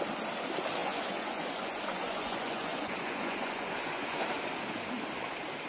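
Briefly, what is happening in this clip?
Shallow stream rushing over rocks.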